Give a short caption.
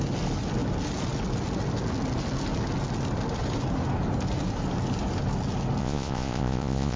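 A vehicle driving on a road in a storm, heard from inside the cabin.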